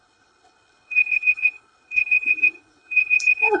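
Google Search's online countdown timer sounding its alarm on reaching zero: three groups of about four quick, loud, high-pitched beeps, roughly one group a second. The third group is cut short when the timer is stopped.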